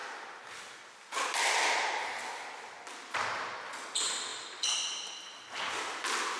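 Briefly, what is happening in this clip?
Squash rally in a reverberant glass-backed court.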